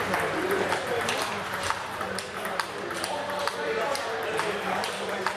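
Table tennis balls clicking sharply and irregularly off rubber-faced bats and the table tops in rallies, over a background of voices.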